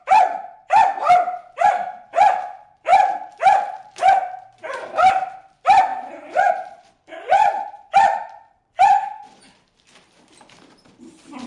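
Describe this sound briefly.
Rat terrier barking at goldfish in a pond: rapid, high, repeated barks in runs of several, broken by short pauses.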